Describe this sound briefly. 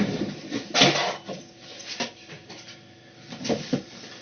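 Hard objects being handled on a table.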